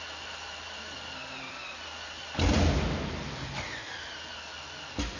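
Continental R975 C1 nine-cylinder radial engine on a test stand being turned over by its electric starter, a steady whine that dips in pitch at times. About two and a half seconds in comes a sudden loud burst, and near the end a sharp knock, as it is cranked to try to get it to keep running.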